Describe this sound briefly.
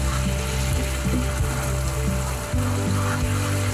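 Tomato sauce sizzling and bubbling in a nonstick frying pan while a wooden spatula stirs it, with small pops and scrapes throughout.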